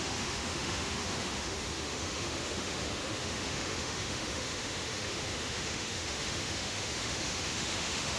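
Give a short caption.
Waterfall cascades rushing steadily: a dense, even hiss of falling water with no breaks.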